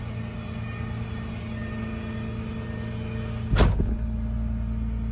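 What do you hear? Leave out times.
Kenworth T270's diesel engine idling steadily, heard inside the cab.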